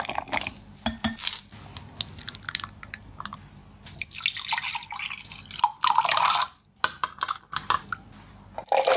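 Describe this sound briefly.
Kitchen preparation sounds from making a pomegranate mousse: liquid pouring and dripping, and a whisk and utensils knocking against a glass bowl, in a run of separate short sounds with brief pauses.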